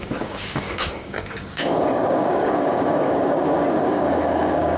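A few handling clicks and knocks, then a handheld gas blowtorch lights with a click about a second in. It burns with a loud, steady rushing noise for about three and a half seconds, held to a methylated spirit burner to light it, then cuts off suddenly.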